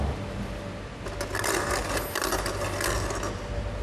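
Plastic draw balls clicking against each other and the clear draw bowl as a hand picks through them: a handful of light, sharp clicks spread over about two seconds, starting about a second in.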